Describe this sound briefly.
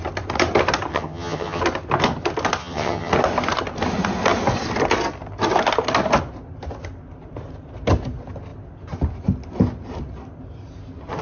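A cardboard toy box and its plastic insert tray being handled and opened by hand.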